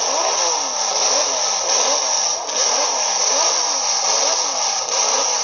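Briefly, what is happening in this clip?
1967 Honda RA300 Formula One car's 3-litre V12 revved again and again in quick blips, its pitch rising and falling over and over.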